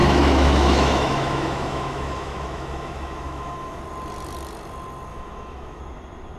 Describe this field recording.
Standing on a bike path facing away from the train lines, you can hear bikes coming fast downhill from right to left, and struggling slowly up from left to right. A couple of trains pass in each direction. Recorded w/ an Audio Technica BP4029 (MS stereo shotgun) into a Sound Devices 633 mixer.